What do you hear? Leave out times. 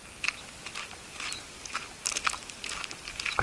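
Footsteps crunching on a gravel road in an uneven rhythm.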